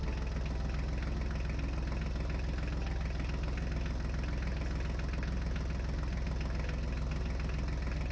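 Tractor engine idling steadily, an even low running hum with a rapid knock.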